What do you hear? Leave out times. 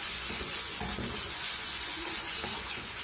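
Minced meat and chopped onions sizzling in a nonstick frying pan while a wooden spatula stirs them. The spatula scrapes and knocks against the pan in short, irregular clicks over the steady sizzle.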